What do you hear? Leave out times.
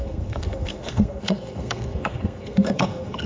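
Farrier's hand tools on a shod horse hoof: irregular metal clicks, taps and scrapes as the shoe is worked loose and pried off with shoe pullers.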